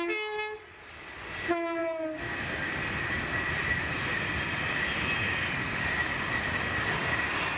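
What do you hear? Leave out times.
Class 390 Pendolino electric train sounding its horn in five short blasts on two pitches.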